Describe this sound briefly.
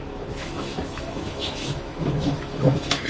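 Metal spoon and fork clinking and scraping against a china plate while eating, in scattered sharp clicks.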